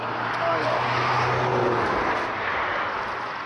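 Engine noise of a passing vehicle, swelling to its loudest about one and a half seconds in and then slowly fading, with a low steady hum under it for the first two seconds.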